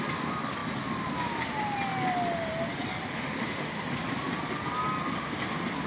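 A siren wailing slowly, its pitch rising, sinking over a couple of seconds, then rising again, over a steady background hiss.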